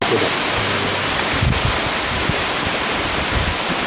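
Steady outdoor background hiss with a few dull low thumps, the loudest about one and a half seconds in, after a brief dropout right at the start.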